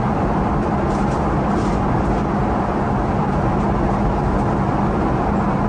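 Steady in-flight cabin noise of a Boeing 777-300ER, heard from inside the cabin: the even roar of airflow and its two GE90 turbofan engines, with a low hum underneath.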